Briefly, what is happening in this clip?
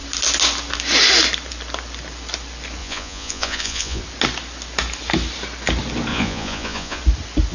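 Light clicks and taps of a trading card and its clear plastic holder being handled on a table.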